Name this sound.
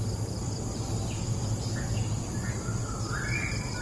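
bird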